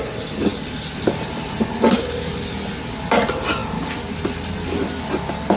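Tire levers clicking and scraping against a Honda CB750's front wheel rim as the tire bead is worked onto the rim by hand: about six sharp metallic knocks at irregular intervals, some briefly ringing.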